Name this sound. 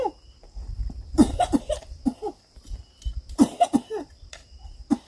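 cough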